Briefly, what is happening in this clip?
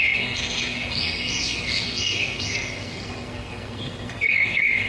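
Birds chirping.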